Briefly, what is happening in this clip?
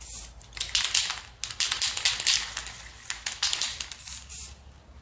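Aerosol spray paint cans hissing in short spurts.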